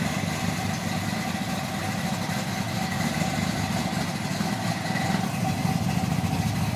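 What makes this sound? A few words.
car engine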